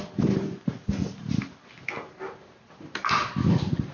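Scattered knocks, scrapes and rustles of people settling onto tall stools and handling things around them, with the sharpest knock about three seconds in.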